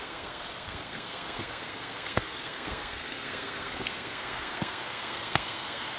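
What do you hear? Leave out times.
Steady rush of a small mountain stream running over rocks, with a few sharp taps of footsteps on stone steps.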